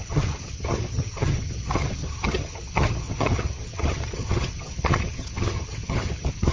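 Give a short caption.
A hiker's footsteps crunching on a gravel and dirt road at a steady walking pace.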